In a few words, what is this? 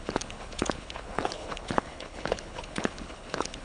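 footsteps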